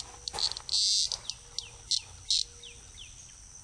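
Male cicada buzzing from its tymbals in short, separate high bursts as it is pulled off the fingers and let go; the loudest burst comes about a second in, and the last about halfway through. A few faint falling chirps follow shortly after.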